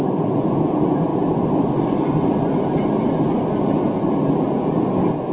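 A steady, muffled rushing noise with no clear pitch, dipping slightly near the end.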